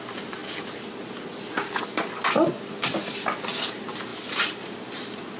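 Paper cards and sticker sheets being handled and shuffled: light rustling and soft taps, with a brief paper slide a little after two and a half seconds in as the loudest moment.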